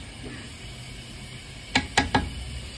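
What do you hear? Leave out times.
Rice being stirred in a cooking pot over a low sizzle.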